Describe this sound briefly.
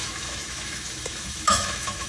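Oil sizzling steadily in a hot stainless sauté pan on a gas burner, with several sharp metal clicks and scrapes as tongs pick roasted vegetables out of the pan.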